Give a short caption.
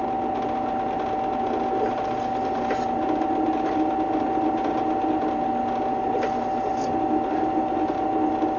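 Drill press motor running with a steady tone while its bit drills a ring of jet holes in a thin aluminum bottle.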